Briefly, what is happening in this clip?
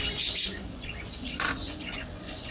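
Hands handling and opening small plastic candy containers and a plastic surprise egg: irregular clicks, taps and rustles of plastic, with birds chirping in the background.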